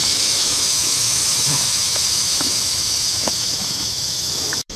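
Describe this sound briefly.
Timber rattlesnake rattling.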